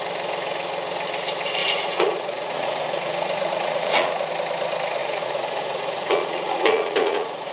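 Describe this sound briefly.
A few metal clanks of a hook and chain on a steel truss.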